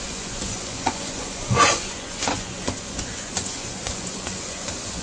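Dal puri shallow-frying in oil on a flat griddle (tawa), the oil sizzling faintly, with a metal spatula scraping against the pan about one and a half seconds in and again near the end, and a few lighter taps between.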